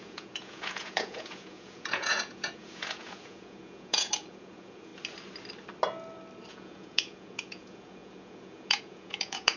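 Metal spoon clicking and scraping against a jar and a metal pot while solid coconut oil is scooped out and dropped into the pot: scattered clinks, one ringing briefly about six seconds in, over a faint steady hum.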